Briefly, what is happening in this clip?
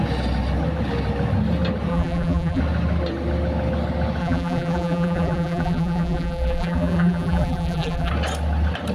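Hitachi hydraulic excavator's diesel engine running steadily as it works.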